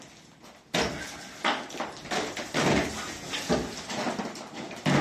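Old plaster and hanging metal strips being pried and pulled down with a hand tool during demolition. Irregular knocks, scrapes and rattles of metal and crumbling debris, the loudest about five seconds in.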